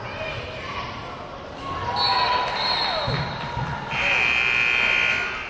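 Basketball game on a hardwood court: the ball bounces and sneakers squeak. A referee's whistle gives a short blast about two seconds in, then a loud long blast of over a second near the end, stopping play.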